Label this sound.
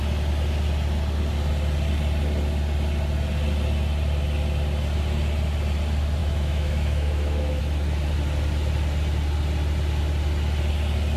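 airplane engine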